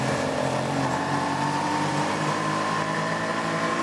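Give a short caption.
Sport motorcycle engine heard from on board, its pitch rising and falling as the throttle is worked through a run of bends, over a steady rush of wind noise.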